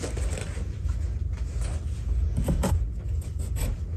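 Light rustling and a few soft clicks and knocks from handling packaged cosmetics and a bag, over a low steady rumble.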